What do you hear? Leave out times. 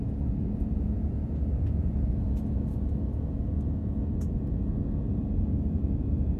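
Steady cabin roar of an Airbus A320 climbing after takeoff: engine and airflow noise heard from inside the cabin, a constant low rumble with a steady hum over it and a few faint ticks.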